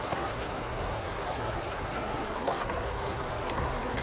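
River water running steadily, with small splashes and trickles now and then.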